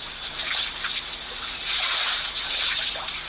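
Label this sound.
elephant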